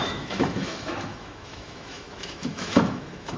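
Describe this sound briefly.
Metal-on-metal clinks, knocks and scraping as a Volkswagen Tiguan's front steering knuckle is worked up onto the bottom of the strut.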